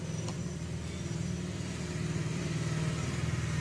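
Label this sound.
engine hum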